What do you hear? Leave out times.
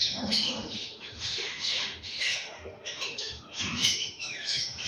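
A group of house sparrows chirping continuously, many short chirps overlapping with hardly a pause.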